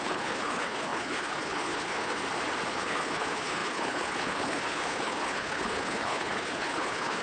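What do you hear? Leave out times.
Shallow stream water rushing over a low stony riffle: a steady, even rush.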